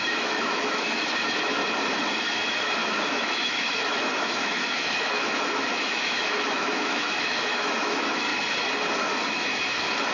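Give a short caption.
Narrow-gauge coal train's loaded hopper wagons rolling past, a steady loud rumble of steel wheels on rail with a constant high whine of several tones over it.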